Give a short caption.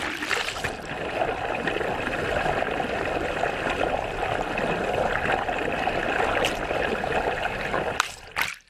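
Water rushing and splashing steadily.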